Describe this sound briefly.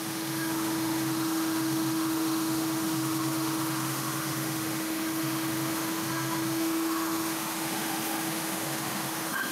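A steady mechanical hum holding one pitch.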